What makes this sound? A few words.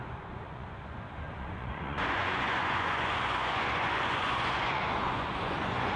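jet aircraft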